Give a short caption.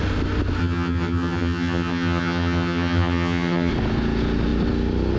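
BMW F 850 GS Adventure's parallel-twin engine running under way, its note rising and falling several times with throttle and gear changes, over a steady rush of wind and road noise.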